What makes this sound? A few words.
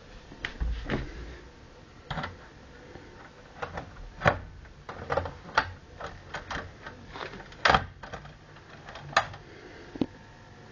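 clicks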